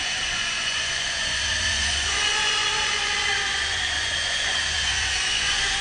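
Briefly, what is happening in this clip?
High-pitched whine of small electric motors, running steadily while the pitch wavers slowly up and down.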